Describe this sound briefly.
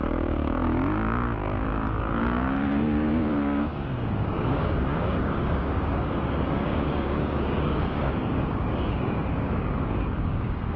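KTM 250 motocross bike's engine revving hard under the rider, heard close up from the bike itself, its pitch climbing and dropping again several times as the throttle is worked.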